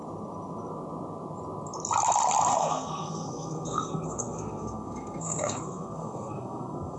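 Water poured from above into an empty glass tumbler: a louder splash as the stream first strikes the bottom about two seconds in, then a quieter run of filling that stops with a small click about five and a half seconds in.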